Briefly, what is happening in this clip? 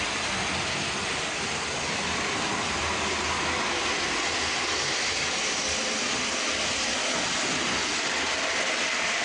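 Märklin Delta BR41 HO-scale model steam locomotive and its coaches running on three-rail track.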